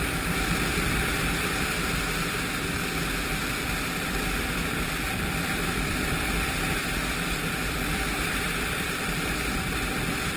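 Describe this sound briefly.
Ski-Doo snowmobile with a 1200 4-TEC four-stroke engine running steadily at speed, with wind rushing over the helmet-mounted microphone. The level barely changes, apart from two brief louder moments.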